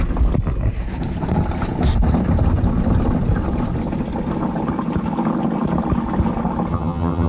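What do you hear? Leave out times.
Engine oil pouring steadily out of the drain hole of a 5.9 Cummins diesel's oil pan.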